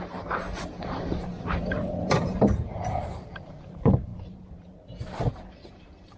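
Knocks and clatter of gear being handled on a pontoon boat's metal railing and deck as a landing net is brought out to land a hooked fish, with two sharp bangs about two and a half and four seconds in. A faint steady low hum runs under the first few seconds.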